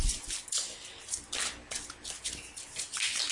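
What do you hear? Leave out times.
A deck of oracle cards being shuffled by hand: irregular crisp flicks and snaps of the cards.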